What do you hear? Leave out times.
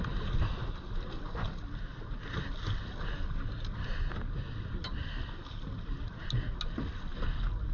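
Wind rumbling on the microphone over water sloshing against a small boat's hull.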